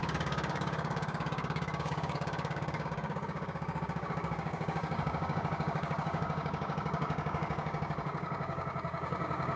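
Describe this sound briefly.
Small engine of an outrigger boat running steadily under way, with a fast, even pulsing beat and a rush of wind and water.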